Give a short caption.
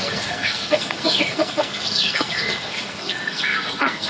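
Ducks and chickens feeding: bills dabbling and pecking in a bucket of water and on the ground, with a few sharp knocks.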